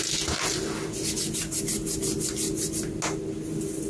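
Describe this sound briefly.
A paper spice packet rustling and being tapped as ground hot pepper is shaken out over a dish, in quick runs of small ticks.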